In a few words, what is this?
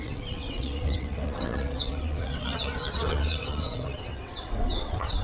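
bird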